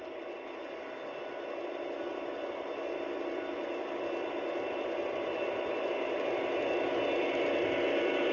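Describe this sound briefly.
A pair of Aristocraft CSX GP-40 large-scale model diesel locomotives running by, their QSI sound decoders playing diesel engine sound through the onboard speakers, along with the rolling of wheels on the track.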